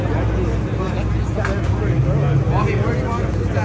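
A steady low engine hum, like a vehicle idling, under indistinct voices talking.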